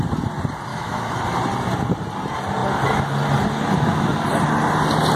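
A motor vehicle's engine running with a steady low hum, over general street noise.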